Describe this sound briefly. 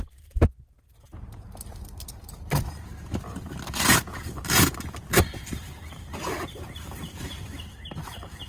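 Strap buckles and clips of a hammock-style fabric dog seat cover clicking and knocking as it is fastened around a pickup truck's rear headrests and seat.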